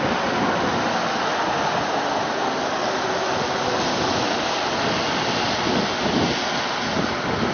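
Steady road traffic noise, with a city bus driving past close by.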